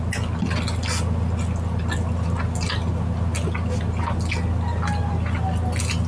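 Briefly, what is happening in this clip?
Wet chewing and scattered sharp mouth clicks at irregular intervals, from people eating saucy spicy chicken feet by hand, over a steady low hum.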